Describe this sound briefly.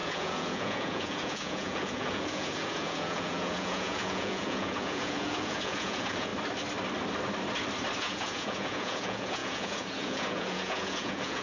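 Rally car's engine revving hard, heard from inside the cabin, its note rising and falling again and again through gear changes and braking, over a constant rush of tyre and gravel noise from the unsealed road.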